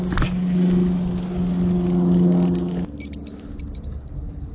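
A steady motor hum with a sharp click shortly after it starts. The hum cuts off abruptly about three seconds in, leaving faint scattered ticks.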